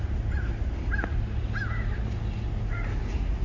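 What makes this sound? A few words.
bird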